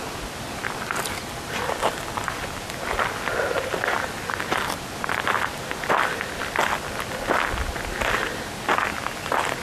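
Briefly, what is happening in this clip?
Footsteps on a rocky dirt and gravel trail, a steady walking pace of sharp scuffing steps.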